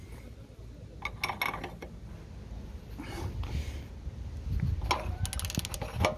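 A hand wrench tightening the nut on the chain-sprocket tensioner of a stand-on aerator: metallic clicks and scrapes in three short bursts, the last and loudest a quick run of clicks about five to six seconds in.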